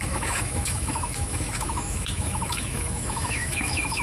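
Birds chirping faintly in the background: short calls repeated over and over, with a run of higher chirps near the end. A few soft clicks are heard, with one sharper click about halfway through.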